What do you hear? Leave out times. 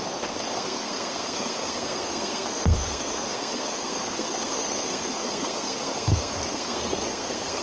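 A stream rushing steadily.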